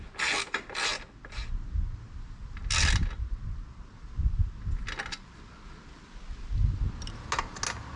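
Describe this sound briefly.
Ratchet wrench clicking in several short bursts as it snugs up the exhaust clamp bolt on the motorcycle's link pipe.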